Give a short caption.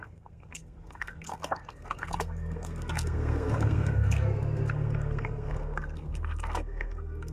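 Water splashing and dripping in a plastic bucket as a hand dunks and scrubs a muddy plastic toy truck.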